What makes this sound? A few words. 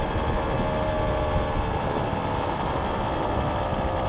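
motor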